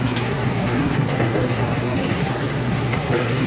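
Scattered light clicks of a computer mouse and keyboard over a steady low room hum.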